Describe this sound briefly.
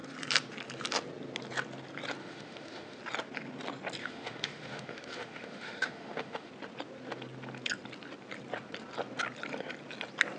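Close-miked eating: crisp crunching bites and chewing of raw shrimp, lime slices and lettuce leaves, with many sharp crunches following one another throughout.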